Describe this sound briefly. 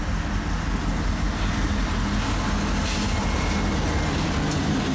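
Diesel freight locomotives approaching and passing close by.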